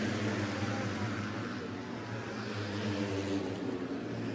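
A steady engine-like drone over the broad murmur of a large crowd.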